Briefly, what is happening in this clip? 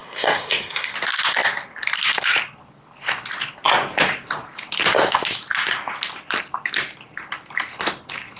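Silver Bengal kitten crunching and chewing hard dried cod: an irregular run of crisp crunches, coming in bursts.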